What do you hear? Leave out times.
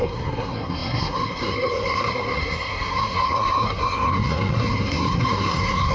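Radio-controlled model racing boats running at speed on the water, their motors giving a steady high-pitched whine over the rush of the hulls.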